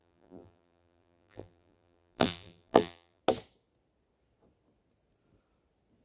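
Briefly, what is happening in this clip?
A hand-held blade chopping into a fallen dead log.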